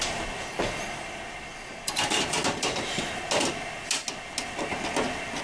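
Clicks and light scraping of metal as steel blank slot-cover plates are fitted into a computer case and small machine screws are turned in with a screwdriver. The clicks come in a quick cluster about one and a half seconds in.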